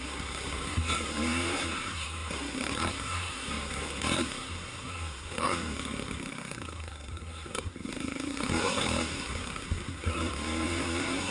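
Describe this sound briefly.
ATV engine revving up and down with the throttle while riding a rough dirt trail, with sharp knocks and rattles as the machine goes over bumps.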